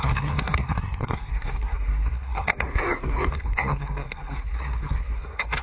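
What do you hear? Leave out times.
Water rushing and splashing past a racing A Class catamaran's hull as it sails fast upwind, with wind buffeting the microphone.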